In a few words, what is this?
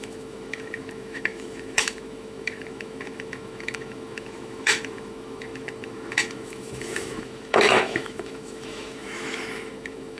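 tweezers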